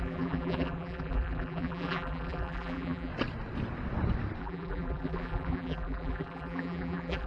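Wind buffeting the microphone over water rushing past the hull of a Siren 17 sailboat under sail, with a few sharp slaps and a faint low hum that comes and goes.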